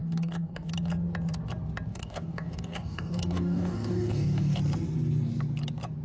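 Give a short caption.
A hydraulic bottle jack being pumped under a road grader to press a new tapered roller bearing onto a Jeep differential carrier.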